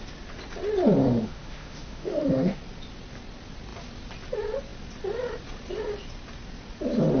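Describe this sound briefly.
Cats mating, one of them yowling in a series of about eight short, arching calls.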